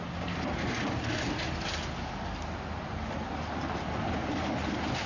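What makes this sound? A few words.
train horn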